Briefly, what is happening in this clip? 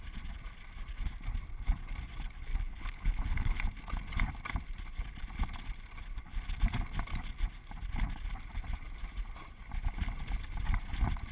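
Mountain bike rolling fast down a dirt and rock trail: wind buffeting the camera microphone over the rolling noise of the tyres.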